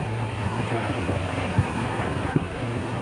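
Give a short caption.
Motorbike engine and road noise heard from on the moving bike, with a low steady hum throughout.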